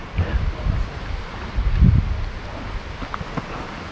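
Steady rushing noise of river water and wind on the microphone, with a few dull low thumps near the start and once about two seconds in.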